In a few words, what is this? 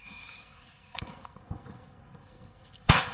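fireworks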